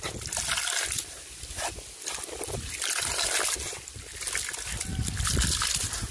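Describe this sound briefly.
Hands kneading and squeezing wet grated coconut in a bowl to press out coconut milk: irregular wet squelching with milk trickling.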